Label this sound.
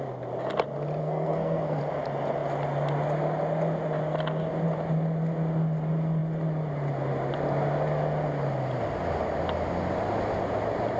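car engine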